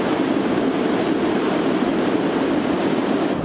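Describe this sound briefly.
Loud, steady rush of engine and slipstream noise in an aircraft flying with its door open over the sea.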